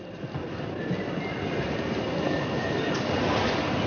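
A dense rumbling clatter fades in and grows steadily louder, with no clear voices in it.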